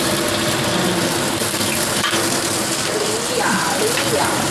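Spice paste with ginger and lime leaves sizzling and bubbling in a hot wok as freshly added water boils up around a metal spatula, over a faint steady hum. One sharp knock about two seconds in.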